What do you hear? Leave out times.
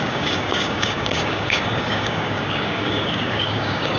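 Dry leaf litter and soil rustling and crackling under hands digging through it.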